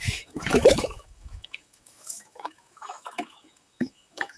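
Scattered faint drips and small splashes of water, with one brief louder sound about a second in.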